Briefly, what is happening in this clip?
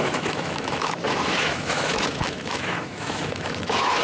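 Hands squeezing and crumbling chunks of sand and red dirt in a plastic tub, making gritty crunching and crackling in irregular bursts.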